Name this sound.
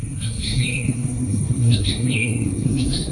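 bird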